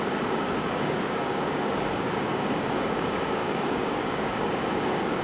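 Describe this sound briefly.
Steady rushing air noise with faint high steady whines over it, as from running fans.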